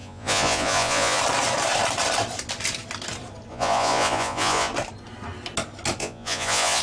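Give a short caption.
Scissors cutting stiff parchment baking paper around the rim of a cake tin.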